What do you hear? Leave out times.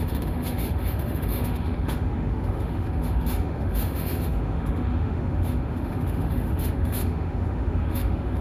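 Drawing strokes on sketchbook paper: a drawing tool scratching in short, irregular strokes, over a steady low background hum.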